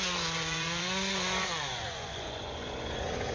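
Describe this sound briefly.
Stihl MS 193 T top-handle two-stroke chainsaw revving and cutting palm fronds, its pitch sagging each time the chain bites and climbing back, again and again.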